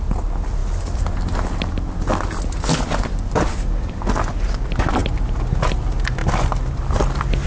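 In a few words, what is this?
footsteps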